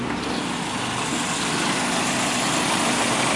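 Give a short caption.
1955 MG TF1500's four-cylinder engine idling steadily.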